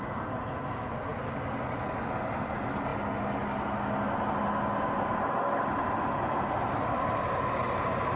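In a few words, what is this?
diesel engine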